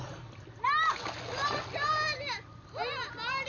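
Young girls squealing in high-pitched cries as they play and splash in lake water, with a splash of water about half a second in and more squeals near the end.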